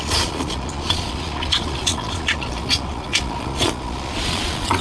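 A person eating hot rice-cake soup by the spoonful: sips and chewing, with a string of short sharp clicks about every half second, over a steady low hum.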